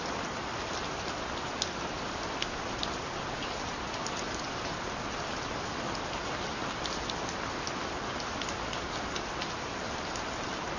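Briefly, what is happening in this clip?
Steady rain falling, with many small drop ticks scattered through an even hiss.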